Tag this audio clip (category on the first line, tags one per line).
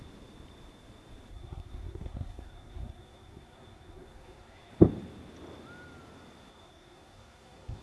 Soundscapes > Other
explosion
soundscape
fireworks